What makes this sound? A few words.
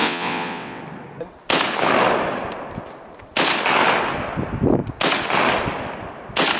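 rifle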